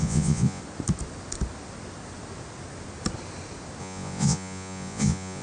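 Computer keyboard keystrokes, light clicks. A quick run of taps comes in the first second or so, then single key presses about a second apart.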